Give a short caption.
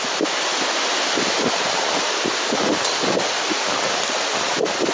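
Steady wind noise on the microphone, with a few brief faint sounds scattered through it.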